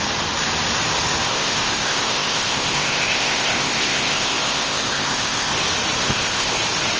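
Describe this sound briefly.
Water flowing steadily over the black granite of a memorial fountain, a continuous even rush.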